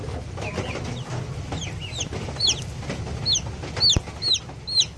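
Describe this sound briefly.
Barred Plymouth Rock chicks peeping.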